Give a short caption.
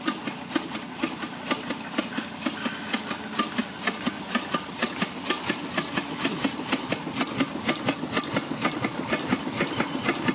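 A 1920s American Blower Co. vertical 7x7 double-acting steam engine running on a test run, turned by a flat belt from a tractor.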